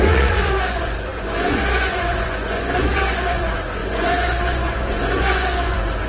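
A 2014 Nissan Juke automatic's engine given about five light blips of throttle, its pitch rising and falling with each. The rattling noise comes in as the revs rise, which the mechanic puts down to the automatic gearbox, by online reports typically short of oil.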